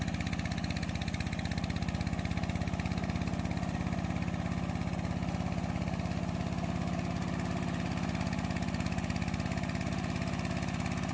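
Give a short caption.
Hand tractor (motor plough) engine running steadily under load as it works through a muddy paddy field.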